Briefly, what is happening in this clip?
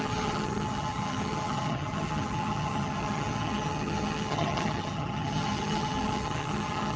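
Recycling collection truck running its hydraulic grab crane while it loads bags into the bed.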